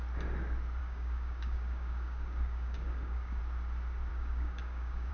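Computer mouse clicking a few times at irregular intervals, two quick clicks near the start and single ones later, over a steady low electrical hum.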